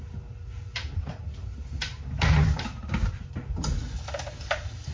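Scattered clicks and knocks of a kitchen cupboard and plastic containers being handled, with one louder knock about two seconds in.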